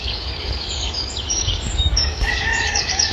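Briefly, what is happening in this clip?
Wild birds singing and chirping in the hedgerows.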